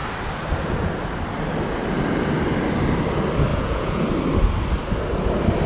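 Steady rushing noise with wind buffeting the microphone in uneven low gusts.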